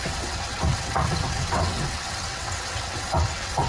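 Ground kefta meat frying in a pan with a steady sizzle, while a spoon stirs and scrapes it against the pan a few times.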